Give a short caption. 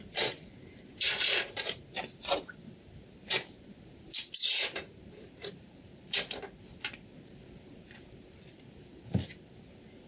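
Guided knife sharpener being handled and worked.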